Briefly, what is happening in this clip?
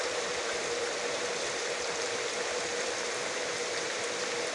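Steady rain falling on a yard, hitting a plastic water tank and the wet ground.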